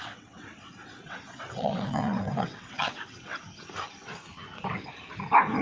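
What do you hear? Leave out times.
Two Labrador retrievers growling and barking while they wrestle.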